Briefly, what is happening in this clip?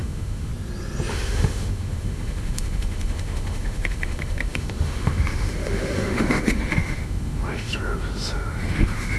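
Muffled talking in a small room over a steady low rumble, with scattered clicks and knocks; no drums are played.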